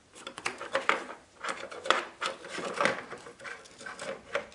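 Hands pulling parts out of a plastic mini fridge housing: irregular clicks, knocks and rubbing as a metal plate in a foam frame and its wires are worked loose from the plastic case.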